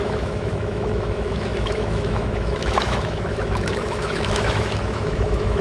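Steady low mechanical hum of a running engine, with a light click about two and a half seconds in.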